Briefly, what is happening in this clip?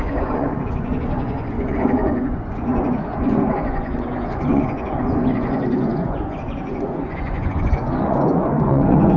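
Animal calls.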